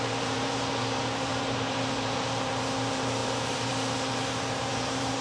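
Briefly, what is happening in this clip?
John Deere C670i HillMaster combine harvester working in wheat, its engine and threshing machinery running as a steady droning hum.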